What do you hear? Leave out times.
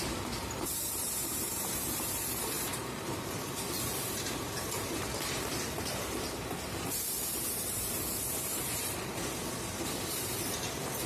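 Fully automatic high-speed strapping machine and its powered roller conveyors running with a steady mechanical clatter.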